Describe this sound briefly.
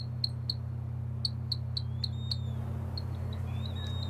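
Bird-like chirps and whistled calls, several short curving chirps and a few lower falling whistled notes, over a steady low drone.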